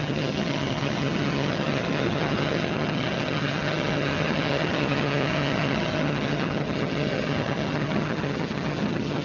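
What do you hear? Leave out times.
KTM 790 Adventure's parallel-twin engine running at road speed, its note shifting a little with the throttle, under steady wind noise on the microphone.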